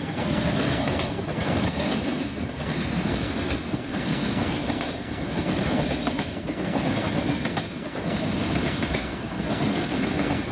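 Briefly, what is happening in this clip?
Freight cars of a passing train, mostly tank cars and a covered hopper, rolling by close up: steel wheels rumbling on the rails.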